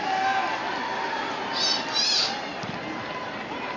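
Crowd noise in a domed football stadium during a punt play: a steady murmur of many voices, with a brief shrill, high-pitched burst from the crowd about two seconds in.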